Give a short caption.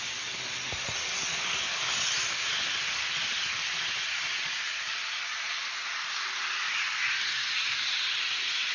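HO-scale model trains running on the layout's track, led by a Lima DSB Class MZ diesel locomotive pulling passenger coaches: a steady hissing rush of small wheels on the rails and the motors whirring, with a faint low hum.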